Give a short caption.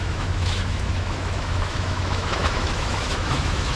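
Steady low hum of a vessel's engine carrying across harbour water, with wind noise on the microphone.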